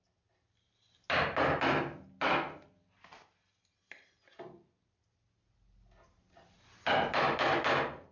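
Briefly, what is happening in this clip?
Hand chisel paring and scraping wood out of a small notch in a board's edge: a few scraping strokes.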